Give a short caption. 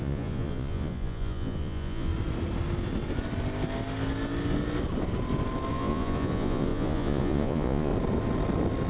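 Royal Enfield Interceptor 650's parallel-twin engine running under load on the move, its pitch climbing and dropping back several times as the bike accelerates through the gears. It has the uneven beat of its 270° crank, which sounds like a V-twin.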